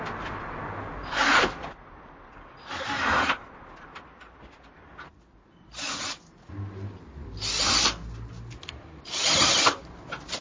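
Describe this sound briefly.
Cordless drill-driver driving screws into steel drywall framing and hangers, in about a dozen short bursts with pauses between.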